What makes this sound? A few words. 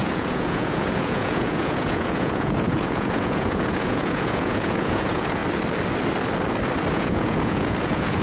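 motorcycle wind noise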